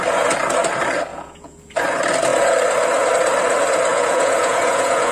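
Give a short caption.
Electric citrus juicer from a Britânia 3-in-1 kit running while squeezing fruit.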